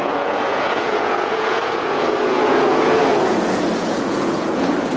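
Winged sprint cars' V8 engines racing on a dirt oval, several engines running together. The pitch climbs and then drops about three seconds in, where it is loudest.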